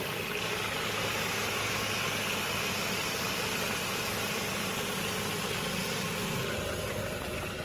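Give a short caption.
Hot-water pressure washer running steadily while its surface cleaner sprays near-boiling water over pavers to flush out polymeric joint sand: a steady, dense hiss of spray over the even hum of the machine's engine and pump.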